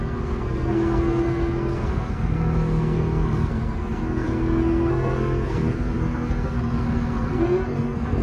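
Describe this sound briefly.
A sixth-generation Camaro SS's LT1 V8, fitted with headers and a cold air intake, heard from inside the cabin at highway speed. It gives a steady drone over road rumble.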